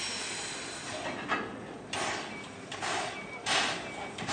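Steam locomotive C56 160 hissing steam, then starting to chuff about two seconds in: sharp exhaust beats roughly every 0.7 s as it moves off slowly under its own steam.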